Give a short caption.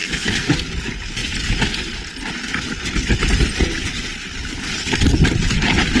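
Mountain bike rolling down a rough, rocky trail: tyre noise with many short knocks and clicks as the wheels, chain and frame rattle over rocks and roots.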